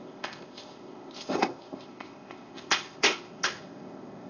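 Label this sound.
handling knocks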